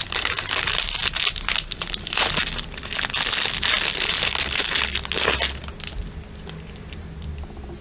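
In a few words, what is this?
plastic wrapper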